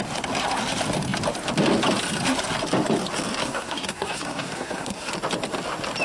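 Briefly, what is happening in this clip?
A large dog's claws scraping and clicking irregularly on a car's bonnet and door window as it stands up against the car.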